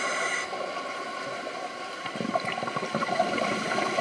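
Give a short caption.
Scuba diver breathing through a regulator underwater.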